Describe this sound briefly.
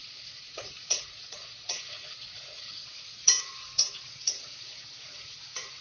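Oil sizzling steadily in a stainless steel pot as a spoon stirs sofrito and seasonings into it.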